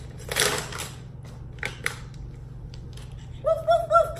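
Handling of plastic toys and packaging: a brief rustle of plastic wrapping and a few light plastic clicks. Near the end come three short, high-pitched vocal squeals.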